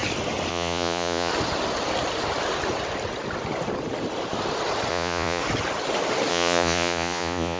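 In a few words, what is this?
ocean waves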